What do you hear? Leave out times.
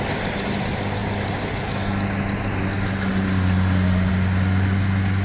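Kubota DC70 combine harvester's diesel engine running steadily under load while cutting and threshing rice, a deep hum that swells and eases a few times as the machine moves through the field.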